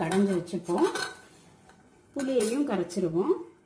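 Metal ladle stirring and mashing cooked toor dal in a metal pressure cooker, scraping the pot's sides and bottom with a squeaky, swooping pitch. Two spells of stirring, with a short pause about a second in.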